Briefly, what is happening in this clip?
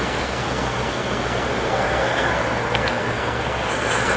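CFR class 40 (LE 060 EA) electric locomotive approaching at the head of a regional train.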